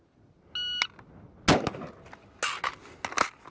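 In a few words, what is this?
rifle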